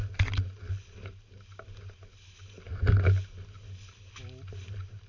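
Tall dry grass and brush swishing against legs and clothing as a person wades through a field on foot, over a steady low rumble of movement on the microphone. Two louder rustles come about half a second and about two and a half seconds in.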